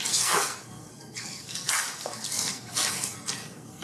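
Hockey trading cards being slid and shuffled through the hands, with a series of brief papery swishes and rustles.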